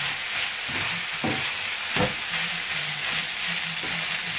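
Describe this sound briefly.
Rice being stir-fried in a non-stick frying pan: a steady sizzle, broken by scrapes and knocks of the spatula against the pan.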